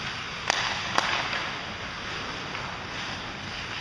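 Two sharp hockey stick-and-puck cracks about half a second apart during ice hockey play, over the steady hiss of the rink.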